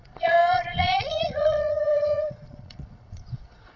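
A person's high yodeling call in falsetto: one held note that drops to a slightly lower held note about a second in, lasting about two seconds in all.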